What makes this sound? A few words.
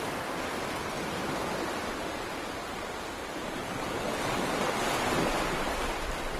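ocean waves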